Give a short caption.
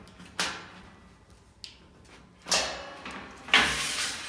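Keys pressed and scraped against the metal lock tabs of a metal snake-rack frame, bending the tabs: a run of sharp metal clicks and scrapes.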